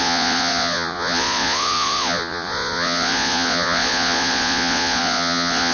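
FPV freestyle quadcopter's motors and propellers whining, the pitch swooping up and down with the throttle. It briefly drops in level twice as the throttle is cut, and sharply rises then falls near the end.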